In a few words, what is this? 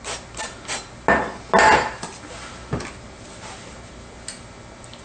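dishes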